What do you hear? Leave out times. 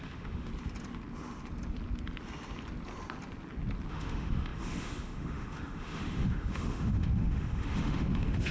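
Wind buffeting the microphone in uneven gusts.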